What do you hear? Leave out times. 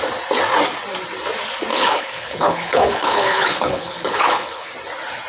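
Steel spoon stirring spiced potato cubes in hot oil in a metal kadai, with the oil sizzling.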